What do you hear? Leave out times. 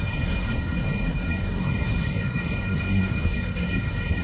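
Freight cars, covered hoppers and tank cars, rolling past on the rails: a steady low rumble of steel wheels with occasional clacks. A steady high-pitched ringing tone runs over it.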